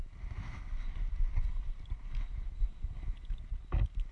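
Wind buffeting an action camera's microphone: an irregular low rumble, with a single thump about four seconds in.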